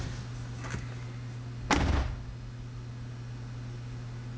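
A car door slams shut about two seconds in, after a couple of lighter knocks, over a steady low hum.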